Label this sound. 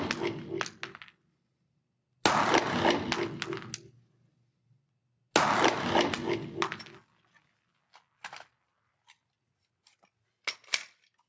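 pistol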